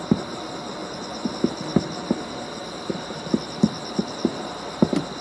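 Crickets trilling steadily in a high pulsing chirr, with about a dozen short, sharp pops or clicks at irregular intervals over it.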